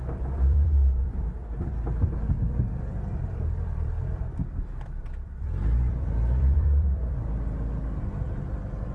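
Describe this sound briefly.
UAZ-469 engine heard from inside its cab, running under load and revving in several surges while the vehicle pulls against a tow line in the mud.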